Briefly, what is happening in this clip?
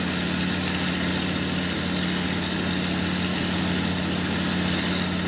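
Diesel engines of hydraulic excavators running steadily close by.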